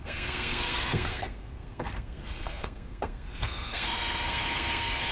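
Power drill driving screws into wood, running in two bursts: a short one of about a second, then a longer steady run from about three and a half seconds in. It is screwing down the wooden battens that clamp the greenhouse film.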